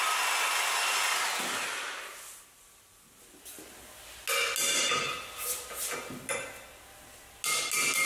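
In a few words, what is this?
power saw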